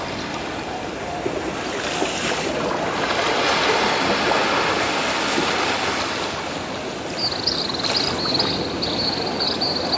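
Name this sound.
sea waves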